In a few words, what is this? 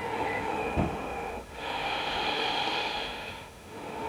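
breathing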